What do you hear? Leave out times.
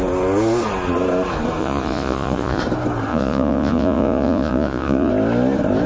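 Husqvarna TE 250 two-stroke dirt bike engine under way, its revs climbing and dropping over and over with throttle and gear changes.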